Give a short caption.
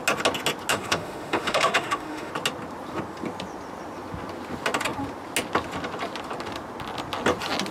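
Irregular clicks, taps and scrapes of a small screwdriver prying at plastic trim clips in the bare metal rear pillar of a car.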